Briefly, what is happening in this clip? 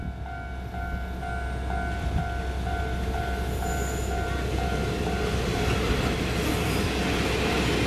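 Taiwan Railways freight train, an electric locomotive hauling hopper wagons, passing on curved track.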